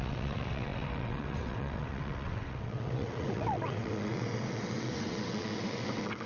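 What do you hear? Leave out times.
Heavy truck's diesel engine running steadily at idle, with a few short knocks or air hisses.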